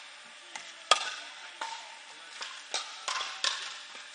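Pickleball paddles striking a hard plastic ball, about eight sharp pocks spread irregularly through a rally, with hits from several courts. The loudest lands a little after a second in, and each rings briefly in a large indoor hall.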